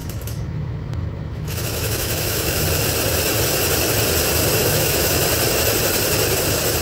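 Split-flap display's flaps clattering in a dense, rapid flutter of many tiny clicks, as a whole board of flaps flips through characters at once. It starts about one and a half seconds in, after a brief lull with only a few stray clicks.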